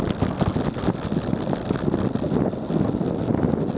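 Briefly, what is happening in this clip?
Steady wind buffeting the microphone of a bicycle-mounted compact camera during a fast downhill descent.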